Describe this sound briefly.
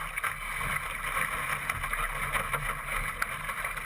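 Rushing water and spray off the bow of a Laser dinghy moving fast through choppy water, a steady, loud wash of noise, with wind buffeting the deck-mounted microphone.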